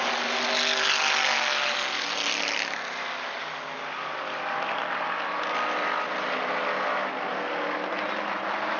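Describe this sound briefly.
A field of dirt-track race cars running laps with their engines at full throttle. The engine noise swells and fades over and over as cars pass, with pitch bending up and down as they lift off and accelerate through the turns.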